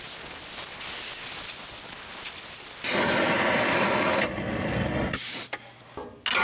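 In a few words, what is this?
gas torch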